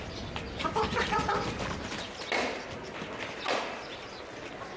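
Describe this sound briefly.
Farm animals calling.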